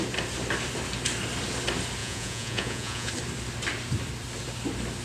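Rustling and shuffling of a congregation settling into the pews after standing, with scattered small knocks and the handling of books and papers at the lectern. A steady low hum lies underneath.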